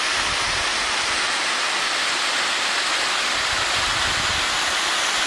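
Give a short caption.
Steady rush of a mountain creek sliding over granite slabs and spilling down small cascades.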